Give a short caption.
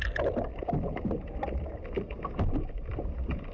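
Water splashing and sloshing close to the microphone, with heavy rumbling buffeting and many short knocks.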